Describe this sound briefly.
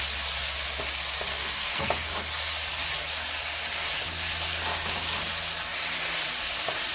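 Mixed vegetables sizzling as they fry in oil and spices in a pot, stirred with a wooden spatula, with a few sharp clicks of the spatula against the pot.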